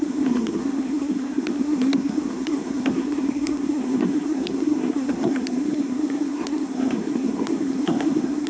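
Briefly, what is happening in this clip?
A steady low hum and hiss.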